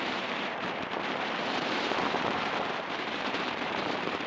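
Wind rushing over the microphone of a camera on a moving motorcycle: a loud, steady rushing noise.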